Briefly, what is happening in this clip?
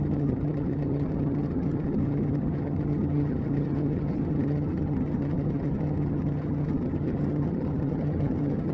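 Steady cabin noise of an Airbus A320-214 in flight, heard from inside at a window seat: an even, deep drone of its CFM56 engines and the airflow over the fuselage, unchanging throughout.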